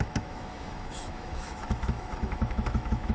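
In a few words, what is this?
computer keyboard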